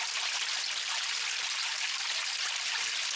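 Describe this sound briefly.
Water running and trickling steadily over stones in a small garden water feature.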